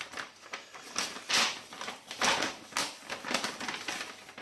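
A large folded paper instruction manual being handled and unfolded, with irregular paper rustles and crackles, loudest about one and a half seconds in.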